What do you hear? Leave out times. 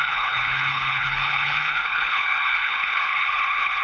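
Rotax Max 125 cc two-stroke kart engines at racing revs, heard on board, the pitch rising and falling repeatedly as the karts brake and accelerate through the corners, with other karts running close ahead.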